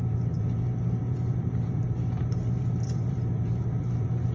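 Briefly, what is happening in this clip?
Rubber spatula folding a wet bean-and-vegetable mixture in a stainless steel bowl.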